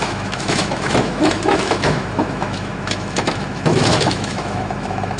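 Irregular clatter and knocks, loudest in a burst about four seconds in, over the steady low hum of an idling engine.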